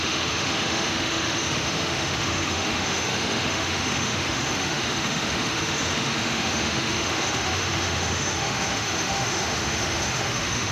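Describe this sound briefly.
Ship's engine-room machinery running: a loud, steady din of running diesel engines and auxiliary machinery, with a thin high-pitched whine over it.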